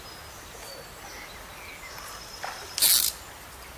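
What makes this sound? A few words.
fly line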